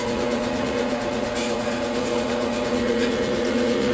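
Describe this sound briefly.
A steady low hum throughout.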